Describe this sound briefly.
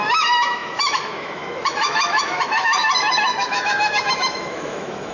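Goose honking.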